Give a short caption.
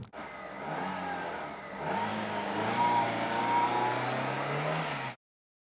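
A run of sharp clicks and knocks.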